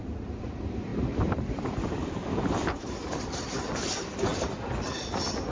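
Electric railcar RBDe 4/4 222 running, heard through an open window: a steady rumble of wheels on rail with clickety-clack over the rail joints and a few sharper knocks.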